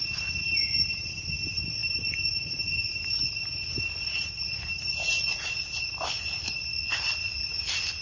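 Forest insects keeping up a steady high-pitched drone, with a scatter of sharp ticks or chirps joining in over the second half.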